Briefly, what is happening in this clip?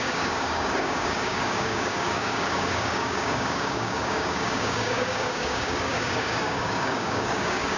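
Large 2.5 × 1.3 m flatbed UV printer running a print: a steady mechanical noise as the print-head carriage with its UV curing lamps travels across the bed.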